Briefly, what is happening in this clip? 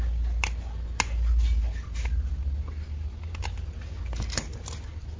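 Protective paper film being peeled by hand off a small acrylic sheet: a few short crackles and sharp ticks, scattered irregularly over a steady low hum.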